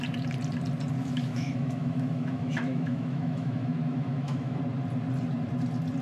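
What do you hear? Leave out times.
Dried anchovies and green onion frying in oil in a small stainless steel pan, crackling and sizzling as they are stirred with a wooden spatula, to make anchovy-scallion oil.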